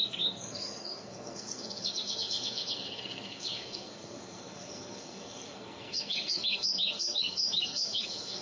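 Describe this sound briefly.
Songbird singing.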